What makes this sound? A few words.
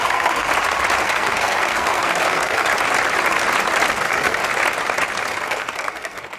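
audience applause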